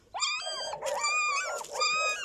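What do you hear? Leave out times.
A litter of newborn shepherd puppies whining and squealing.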